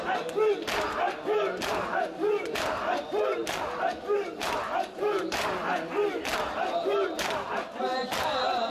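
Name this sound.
chest-beating crowd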